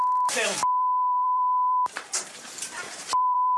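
A steady, pure beep tone of about 1 kHz, sounded three times, the kind of censor bleep laid over footage to mask words. A person's voice and noisy sound come through briefly between the bleeps.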